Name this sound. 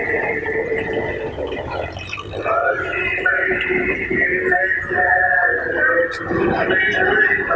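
voice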